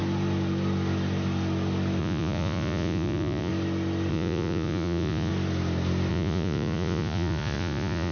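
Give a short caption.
Yamaha Grizzly 700 ATV's single-cylinder engine revving up and held at high revs while the quad ploughs through deep mud.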